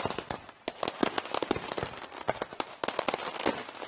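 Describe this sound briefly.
Fireworks display by Pirotecnia Ricardo Caballer (RICASA): a dense, unbroken barrage of rapid pops and cracks as many low-level shells and comets go off in quick succession.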